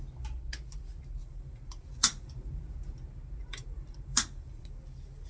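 Scattered sharp clicks, two louder ones about two seconds apart among a few fainter ticks, from small electrical fittings being handled.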